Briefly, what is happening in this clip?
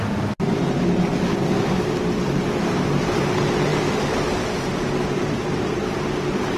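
Center-console boats' multiple outboard motors running at speed, a steady engine drone over the rush of hull spray and waves.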